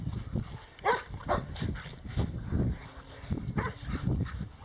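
Dogs growling and barking while they wrestle in play, in rough repeated bursts. Several short yelps are mixed in, with a high yip just before the end.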